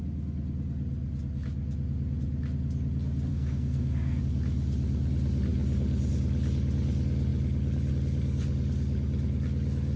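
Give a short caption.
Porsche Cayenne S (955) V8 idling steadily just after being started, exhaust straight-piped with the muffler deleted, giving a deep, loud rumble.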